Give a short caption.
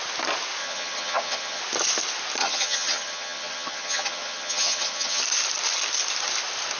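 Hands rummaging through a cardboard phone box and its accessories: scattered rustling and crinkling of a plastic bag, with light taps and knocks of the box and parts.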